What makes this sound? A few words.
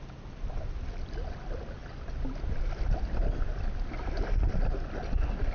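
water lapping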